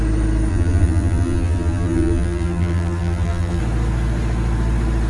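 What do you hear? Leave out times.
Single-deck bus engine and drivetrain heard from inside the passenger cabin: a steady, loud low drone with a faint high whine.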